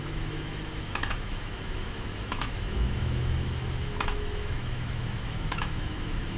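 Four sharp clicks from a computer keyboard or mouse, about a second and a half apart, each a quick double click like a key or button going down and coming back up, over a faint low hum.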